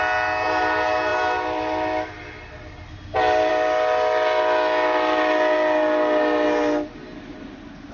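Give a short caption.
Diesel freight locomotive air horns sounding at a grade crossing.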